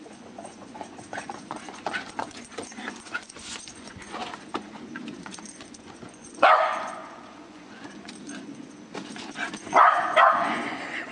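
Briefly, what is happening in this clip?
Small dog barking excitedly.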